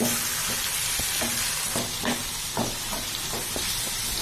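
Chopped onions, green chillies and tomatoes sizzling in hot oil in a non-stick kadai as they are sautéed, with a steady hiss. A wooden spatula stirs them, knocking and scraping against the pan about seven times.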